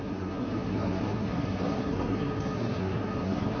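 Steady background hum and hiss with a thin, constant high whistle tone, unchanging throughout, like the running noise of an air conditioner or similar room machine.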